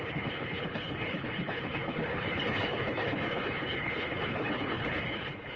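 Electric interurban Red Car running along the track at speed: a steady rolling rumble with a faint high whine over it.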